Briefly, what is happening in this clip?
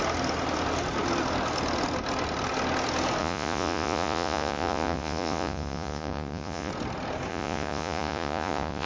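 Menck M40 cable-operated backhoe excavator working, its engine running steadily as it digs and swings the bucket.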